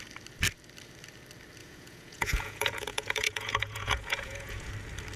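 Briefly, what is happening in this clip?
Underwater crackling and scattered sharp clicks, heard through a GoPro's waterproof housing hanging on a fishing line, with a low rumble under the busier stretches.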